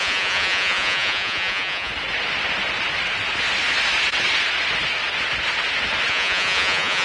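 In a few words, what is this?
sea waves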